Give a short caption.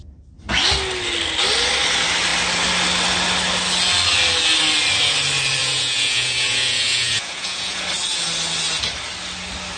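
A handheld power tool cutting through half-inch steel electrical conduit. After a few light handling clicks.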